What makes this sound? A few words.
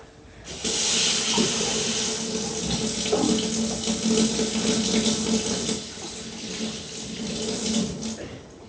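water tap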